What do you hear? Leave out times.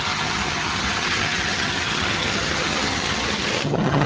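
Belt-driven squirrel-cage blower fan running: a steady rush of air with a faint hum from the motor.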